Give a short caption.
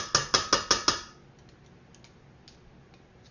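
A metal mixer beater rapped quickly against the rim of a stainless steel mixing bowl to knock the batter off.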